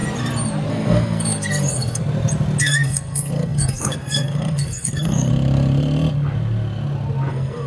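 Quad bike (ATV) engine running steadily with a low hum that swells slightly about two-thirds of the way through, mixed with scattered short high squeaks.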